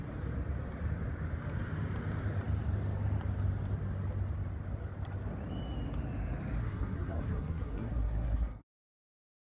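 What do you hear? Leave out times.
Steady road traffic noise with a deep rumble, heard outdoors by the sea.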